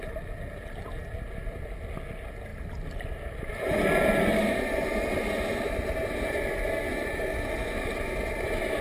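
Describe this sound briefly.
Underwater sound through a submerged camera.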